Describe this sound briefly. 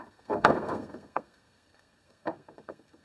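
Wooden construction boards being handled on sawhorses, knocking and thudding against each other and the wood.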